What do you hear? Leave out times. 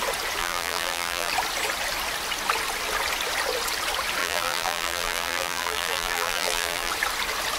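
Calm river water flowing steadily, a continuous gentle rush dotted with many small quick splashes and trickles.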